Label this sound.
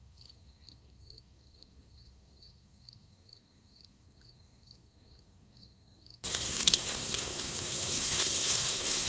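sizzling steak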